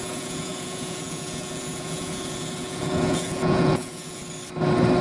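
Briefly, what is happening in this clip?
Bandsaw running and cutting a strip of thin steel saw blade, a steady machine hum with a hissing cut that grows louder while the blade bites into the steel.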